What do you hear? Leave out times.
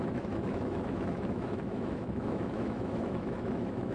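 Wind blowing across the microphone: a loud, steady rushing noise with small swells and dips.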